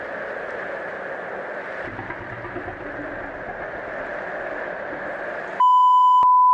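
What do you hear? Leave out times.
A steady, featureless noisy hiss.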